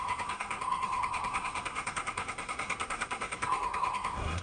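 Starter cranking a 5.9 Cummins diesel in rapid, even pulses about ten a second, with a steady high tone over it, until the engine catches about four seconds in and starts running with a low rumble. The long crank and rough start come from air being purged from the fuel line after a fuel filter change.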